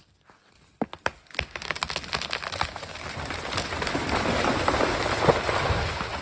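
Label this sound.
chainsaw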